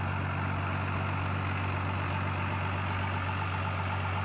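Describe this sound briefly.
1991 Dodge W250's intercooled Cummins 5.9-litre inline-six turbo diesel idling steadily, heard through a 5-inch straight exhaust stack.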